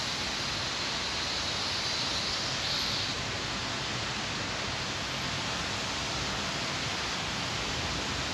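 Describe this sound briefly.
Heavy rain falling steadily, a dense, even hiss.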